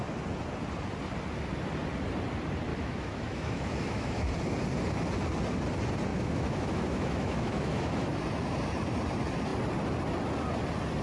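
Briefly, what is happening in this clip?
Sea surf.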